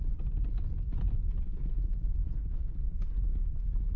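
Car crawling over a boulder-strewn mountain track: a continuous low rumble with scattered knocks and rattles as the wheels ride over the rocks and the body shakes.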